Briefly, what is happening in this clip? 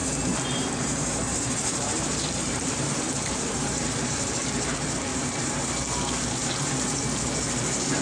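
Oil in a kadai sizzling steadily as mixed-dal pakoda batter deep-fries.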